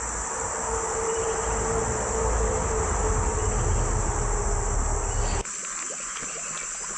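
Steady high-pitched chorus of insects, with a low rumble under it that drops away about five and a half seconds in.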